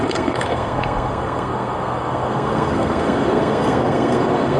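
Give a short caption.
Steady outdoor background hiss with a few light clicks early on from handling the sauce bottle.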